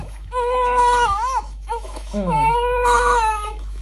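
Newborn baby crying while being bathed: two wails of about a second each with a short catch of breath between them.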